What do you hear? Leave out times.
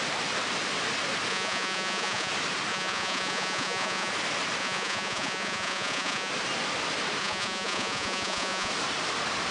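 Steady, loud rush of heavy ocean surf breaking.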